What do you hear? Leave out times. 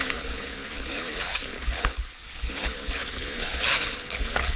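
Dirt bike engine revving up and down under changing throttle, with wind buffeting the microphone and a few sharp knocks.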